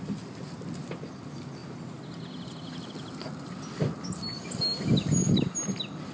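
Steady outdoor background noise with a faint high trill about two and a half seconds in, then a few short high chirps and a loud burst of rustling around four and a half to five and a half seconds in.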